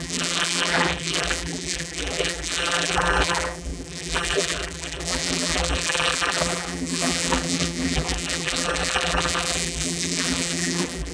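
A soap-soaked sponge squeezed by hand in a tub of sudsy water: wet squelching and crackling foam, coming in swells every two to three seconds. A sharp click right at the start.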